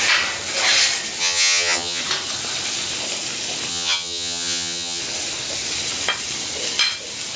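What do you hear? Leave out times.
Filet mignon sizzling on a hot flat-top griddle, a steady hiss.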